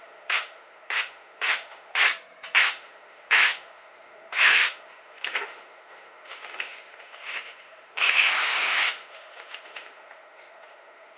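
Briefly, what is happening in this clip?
Sharp Masamoto santoku blade slicing through hand-held sheets of paper in a long run of short cutting strokes.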